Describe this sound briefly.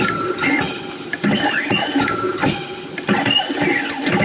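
X3 CNC mill working through an engraving program with its spindle off.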